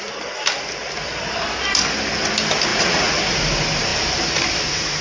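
A few sharp light clicks and taps as the keyboard's circuit board and a multimeter are handled on a stone tabletop, over a steady background noise with a low rumble that swells near the middle and then eases.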